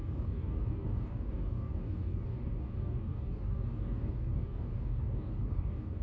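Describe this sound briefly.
Car driving at highway speed, heard from inside the cabin: steady tyre and road noise with a low rumble.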